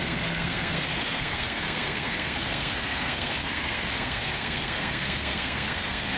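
Steady splashing rush of fountain water falling into a reflecting pool.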